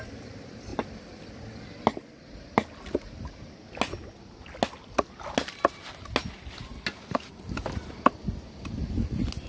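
A large machete-like knife chopping chilies on a round wooden chopping board: irregular sharp knocks of the blade on the wood, about one or two a second.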